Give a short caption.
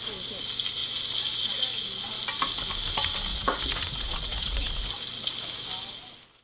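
Meat sizzling in hot fat in a pan.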